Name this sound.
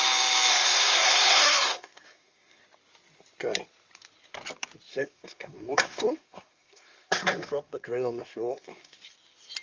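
electric drill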